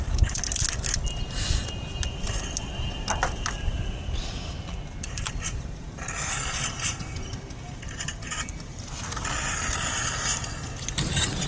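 Small clicks and light scrapes of batteries being pressed into the plastic battery compartment of a toy RC helicopter's remote control, with one sharper click about five and a half seconds in.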